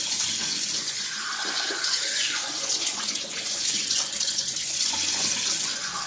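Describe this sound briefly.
Water running from a tap into a sink, with uneven splashing as hands scoop it up and splash it onto the face.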